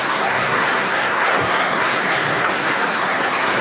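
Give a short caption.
Audience applauding, a steady, continuous clapping of many hands.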